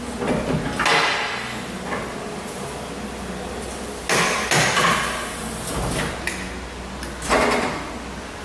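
Braun Millennium Series wheelchair lift unfolding out of the van's rear doorway, its steel platform and folding plates giving a series of metal clanks and knocks over a steady mechanical hum. The loudest clanks come about half a second in and around four and a half seconds in, with two more later.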